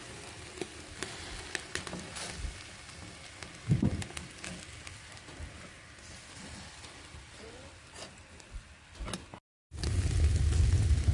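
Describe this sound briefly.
Chicken kebabs on metal skewers sizzling over hot charcoal, with scattered sharp crackles and pops.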